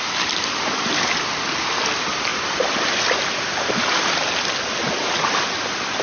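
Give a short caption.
A steady rushing noise with scattered clicks and knocks.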